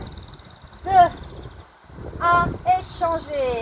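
A woman's voice calling out the last numbers of an exercise countdown in French, short words about a second apart, with a faint steady high-pitched tone in the background.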